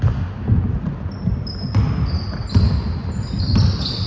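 Basketball game on an indoor court: a ball bouncing on the floor in repeated thuds, with sneakers squeaking on the court, the squeaks coming thicker in the second half.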